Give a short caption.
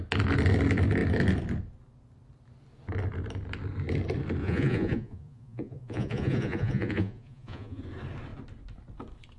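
A knife scoring a sheet of black ABS plastic in several long scraping strokes, with knocks and taps as the sheet and tools are handled on the workbench.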